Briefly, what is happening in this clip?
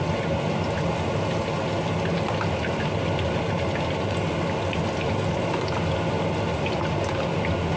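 A steady kitchen hum runs throughout, under scattered light clicks and taps of a spoon stirring fritter batter in a plastic tub.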